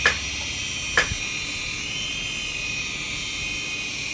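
Maslow CNC Z-axis gear motor running steadily with a high whine, turning an Acme lead screw that pulls the Bosch POF 1200 AE router body down toward its base. Two light clicks come in the first second or so.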